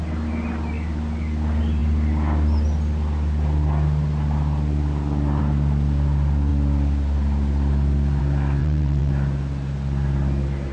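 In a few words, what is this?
motor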